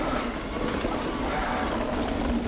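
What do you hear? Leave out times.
Giant Reign E+ electric mountain bike ridden over rough trail: a continuous rattle and clatter of the bike and its knobby tyres over the ground.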